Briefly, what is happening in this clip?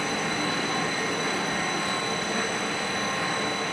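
Steady machine-shop machinery noise: a constant hum and hiss with several thin, high, steady whining tones.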